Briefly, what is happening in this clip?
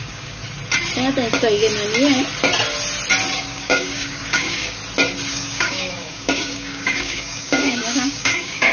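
Metal spatula stirring and scraping sliced onions in a sizzling sour-spicy sauce in a wok, with repeated clinks of the spatula against the pan.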